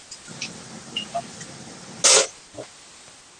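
A single short cough about two seconds in, after a few faint clicks.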